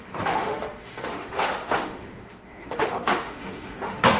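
A series of household knocks and scrapes, like doors or drawers being worked and a pan being handled, while the baked chicken is taken out. There are four or five separate knocks, the sharpest and loudest near the end.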